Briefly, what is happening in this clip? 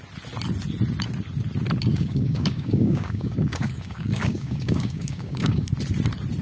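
Footsteps crunching on a gravel path.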